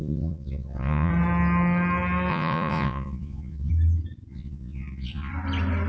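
A cow gives one long, level moo of about two seconds, starting about half a second in. Birds chirp near the end.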